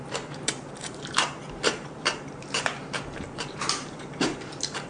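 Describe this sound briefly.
Close-miked eating of jjajangmyeon noodles.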